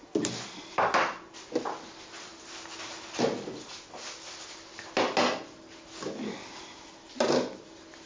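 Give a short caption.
Kitchen clatter: a ceramic bowl being handled and put into a microwave oven, with about seven sharp knocks as it is set down and the microwave door is worked.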